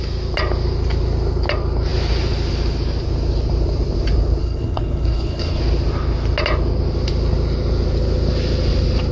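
Low steady hum inside a stationary car's cabin, with a few light clicks; about half a second before the end a brighter, louder hiss takes over.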